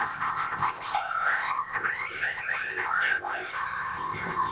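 A group of people laughing and shrieking, their high excited voices overlapping, with one long held cry near the end.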